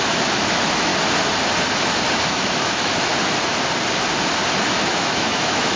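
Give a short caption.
Sanjo no Taki, one of Japan's tallest waterfalls, pouring steadily: a continuous, even rush of falling water with no breaks or changes.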